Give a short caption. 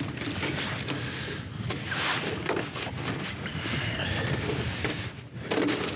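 Metal kebab skewers clinking, clattering and scraping on a charcoal grill as they are turned and handled, in irregular bursts.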